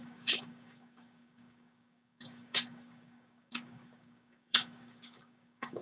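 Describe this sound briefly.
Close-miked chewing and wet mouth smacks from eating shrimp: about a dozen sharp, irregular clicks, with a faint steady hum underneath.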